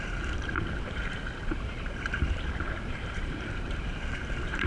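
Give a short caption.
Kayak paddling on calm water: faint steady water noise.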